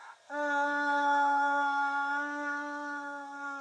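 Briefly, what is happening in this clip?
A solo male voice singing a cappella.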